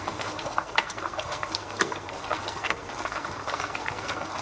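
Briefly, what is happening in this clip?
A saucepan of chunky vegetable soup bubbling as it cooks, with a spoon stirring through it: a dense, steady crackle of small pops and ticks over a low hum.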